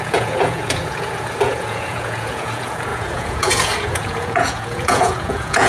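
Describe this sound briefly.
Stuffed brinjals being set into a thick simmering masala gravy in a kadhai.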